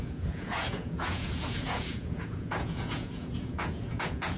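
Chalk writing on a blackboard: a series of short, faint scratching strokes at an uneven pace.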